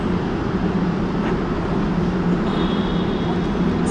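Steady low background rumble of indoor building ambience, with no distinct event; a faint high whine joins in a little past halfway.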